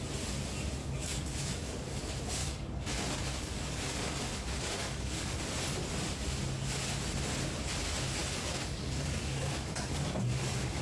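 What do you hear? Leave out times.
Handling noise as mono jack cables are plugged into the sockets of a portable amplifier: irregular clicks and knocks, with the rustle of the leads being moved.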